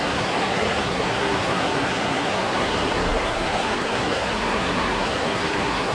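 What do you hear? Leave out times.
Water pouring over a low stone weir in a shallow stream, a steady, even rushing.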